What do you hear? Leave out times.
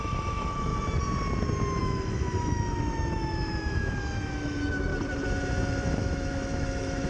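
Energica Ego electric motorcycle's motor and drivetrain whining over wind and road noise.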